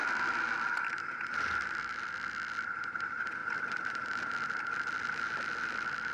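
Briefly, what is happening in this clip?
Honda VTX 1800 V-twin motorcycle slowing.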